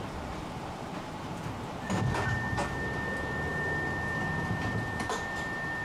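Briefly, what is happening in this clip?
Tram standing with its motors humming low.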